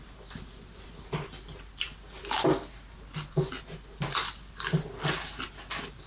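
A person chewing and crunching food, with short irregular crunches and mouth smacks, the loudest a little under two and a half seconds in and again about four seconds in.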